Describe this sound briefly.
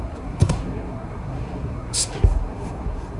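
A few scattered keystrokes on a computer keyboard.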